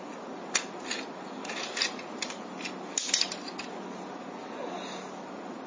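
Plastic Tobot transforming toy being folded into car mode by hand: a string of small plastic clicks and snaps as its parts are pressed and locked into place, thickest a little after three seconds in.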